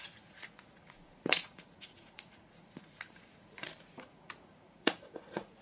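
Handling noise of a pistol-shaped cigarette lighter being drawn from its leather holster: a short rub of leather, then a series of sharp clicks of hard plastic and metal parts, the loudest about one and a half seconds in and two more near the end.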